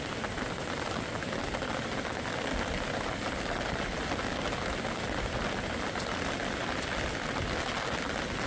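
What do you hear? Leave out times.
Steady rain falling, an even hiss of drops that holds at one level throughout.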